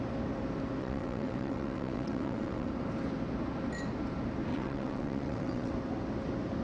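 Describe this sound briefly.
Heavy ship's machinery running steadily: a constant droning hum with a steady mid-pitched tone, from the ship's crane plant as it handles the lifted railcar.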